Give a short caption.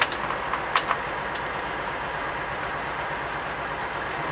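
Heavy recovery truck's diesel engine running steadily at idle, with several short sharp clicks and clanks scattered through.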